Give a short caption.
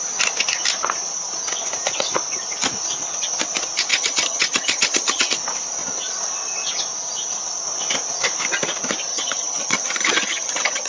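Hard clicks and knocks of mussel shells and loose stones against the rocks of a stony riverbank, scattered.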